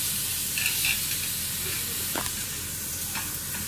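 Steady low hiss of background noise, with a few faint light taps spread through it.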